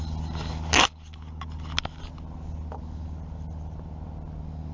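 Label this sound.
engine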